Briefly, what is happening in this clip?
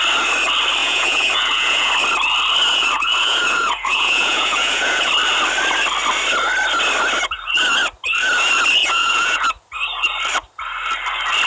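Peregrine falcon nestlings screaming harshly while begging for food from the adult.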